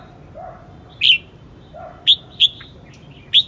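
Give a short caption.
Red-whiskered bulbul giving its flock call.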